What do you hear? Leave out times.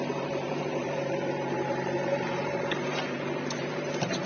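JCB backhoe loader's diesel engine running steadily as it works, with scattered knocks and clatter of stones and earth dropping into a steel tractor trolley.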